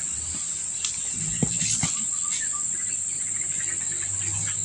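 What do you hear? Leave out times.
Insects droning steadily at one high pitch, with a low hum underneath and a few faint clicks.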